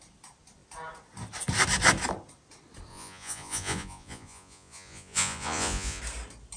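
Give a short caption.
Upturned cut-glass tumbler pressed and twisted through rolled dough onto a floured wooden board to cut out rounds: short bursts of rubbing and light knocks of the glass rim on the wood, several times.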